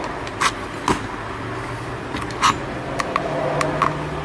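Fingertips tapping on the glass touch screen of an iPad Air 2: a handful of short light taps, with one sharper tap about a second in, while testing whether the touch screen responds.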